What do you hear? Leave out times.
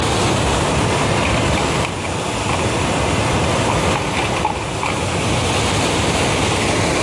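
Steady rushing of water pouring over a lake's overflow weir.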